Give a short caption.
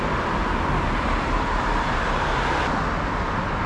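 Road traffic on a busy street: cars passing with a steady rumble of engines and tyres.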